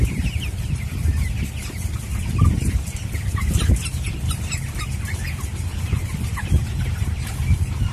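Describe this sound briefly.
Flock of 23-day-old broiler chickens (MB Platinum Japfa) clucking over a steady low hum.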